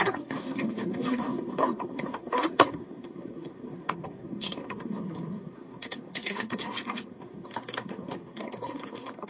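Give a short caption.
Scattered small clicks, knocks and light rattles of chair parts and hardware being handled during assembly.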